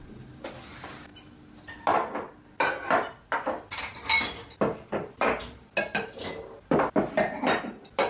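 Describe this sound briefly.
Dishes, glasses and cutlery clinking and knocking against each other and against the dishwasher racks as a dishwasher is unloaded and its contents put away, in quick irregular strokes.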